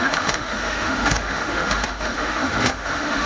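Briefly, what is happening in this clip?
Water spraying and splashing inside a running Bosch dishwasher during its wash cycle, with a steady low hum underneath.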